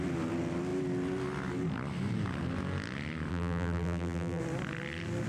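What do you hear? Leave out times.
Motocross bike engines revving hard over sand jumps. Their pitch climbs and drops again and again as the riders get on and off the throttle, with more than one bike heard at once.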